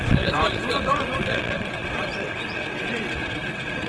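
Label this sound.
wind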